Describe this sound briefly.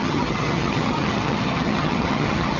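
Loaded container wagons of a broad-gauge freight train rolling past, with the steady sound of steel wheels running over the rails.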